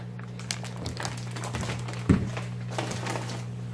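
Plastic fish-shipping bags crinkling and rustling as they are handled and set into an insulated shipping box, with a light knock about two seconds in and a louder rustle near the end. A steady low hum runs underneath.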